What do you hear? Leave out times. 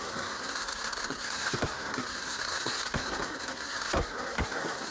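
Aerial fireworks bursting.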